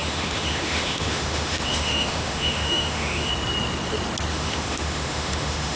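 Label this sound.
birds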